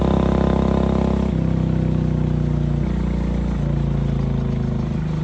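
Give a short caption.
A single-cylinder air-cooled diesel engine, taken off a generator, running as the mini Peterbilt truck it powers drives along. Its pitch shifts in steps.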